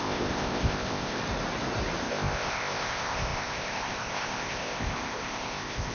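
Steady rushing of a small waterfall cascading down granite rocks, cutting off abruptly near the end.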